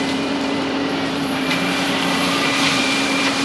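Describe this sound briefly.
Prinoth M450s-1600 forestry mulcher on a compact track loader running with a steady drone, its drum grinding through brush in several louder, rougher surges.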